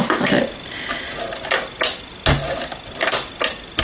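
Scattered sharp clicks and light knocks, about seven over a few seconds, of craft tools and papers being handled on a desk cutting mat.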